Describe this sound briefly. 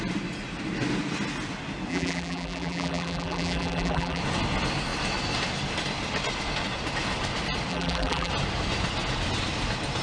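Florida East Coast freight train of flatcars carrying highway trailers rolling past at speed: a steady rumble of steel wheels on the rails with irregular clicks, heard from a car driving alongside the train.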